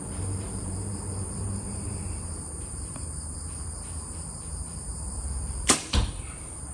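A compound bow shot: a sharp snap of the string and cams on release, then about a quarter second later a thud as the arrow strikes the foam target.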